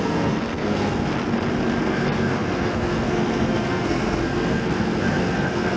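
A dirt late model's 604 crate small-block V8 running hard at racing speed, heard from inside the cockpit over a dense roar of wind and chassis noise. The engine note shifts a little midway through.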